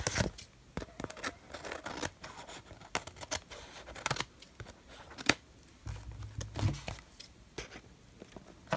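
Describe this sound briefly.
Scissors snipping through paper in many short, irregular cuts, trimming the edge of a collaged book-page card.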